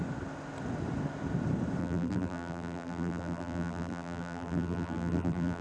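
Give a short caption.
Airbus A319's IAE V2500 turbofan engines on final approach and landing, a steady jet whine over a low rumble.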